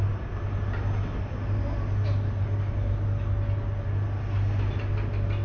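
Steady low hum and rumble inside a moving cable car gondola, with a faint steady whine running through the middle of it.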